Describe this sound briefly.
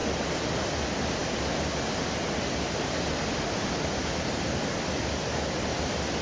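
Seawater wash churning at the stern of a 1980-built, 17,400-ton car ferry under way. It makes a steady, even rushing with a deep rumble beneath it and no breaks.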